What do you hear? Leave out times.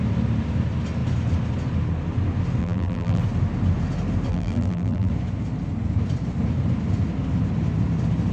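Bogdan A092 city bus pulling away from a stop, heard from inside.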